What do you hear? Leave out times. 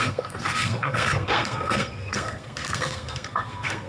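Chewing on soy-sauce-and-oil rice, with fingers working the rice on a plate; a string of short, quiet clicks.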